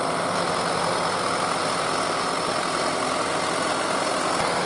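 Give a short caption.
1976 John Deere 450-C crawler bulldozer's engine running steadily as the machine pushes a load of rock and gravel with its blade. The sound shifts abruptly several times.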